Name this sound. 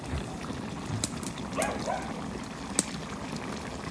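animal, liquid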